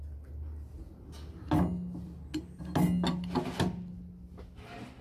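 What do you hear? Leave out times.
The metal lid of a REHON K18 Mini OCA vacuum laminating machine's chamber is shut and its locking handle turned.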